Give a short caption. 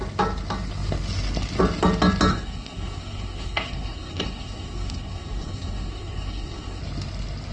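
A wooden spoon stirring and scraping in a steel pot of chicken, carrots and potatoes frying in tomato paste, with repeated knocks against the pot and a sizzle underneath.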